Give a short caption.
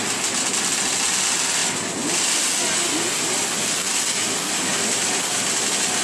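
Several classic 500cc racing motorcycles, smoky two-stroke engines among them, revving hard together on a start line. Throttles are blipped up and down.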